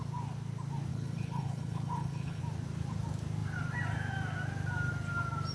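A rooster crows once, a long call of about two seconds starting a little past halfway, over short repeated bird chirps and a steady low hum.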